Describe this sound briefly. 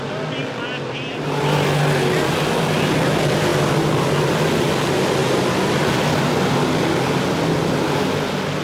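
A pack of 358 dirt-track modified race cars, small-block V8s, running hard around the oval.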